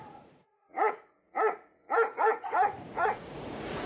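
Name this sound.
dog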